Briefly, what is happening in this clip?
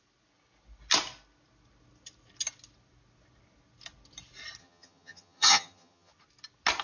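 Mechanical clicks and clacks from a Kiev 15 TEE SLR camera body being worked by hand: sharp clicks, some in quick pairs or clusters, with quiet gaps between them.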